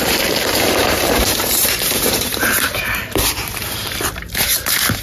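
Cardboard shipping box being handled and its lid lifted open, with rustling and crinkling of packing material and a few short, sharp taps.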